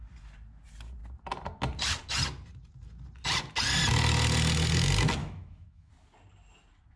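A few short knocks, then a cordless drill runs steadily for about a second and a half, about halfway through, as it bores into a wooden trim board.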